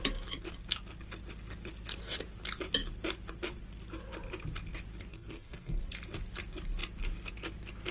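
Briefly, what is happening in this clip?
Close-miked eating of chow mein noodles: chewing, with sharp clicks and scrapes of a metal fork on the plate and a few short, louder noisy bursts.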